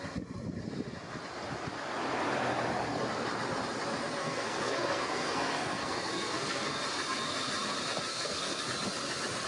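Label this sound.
steam train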